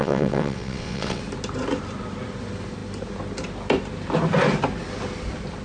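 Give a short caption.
Screwdriver clicking and scraping on the screws and aluminium frame of an LED floodlight as its front glass cover is screwed back down, with scattered knocks and clatter of handling the housing and tools.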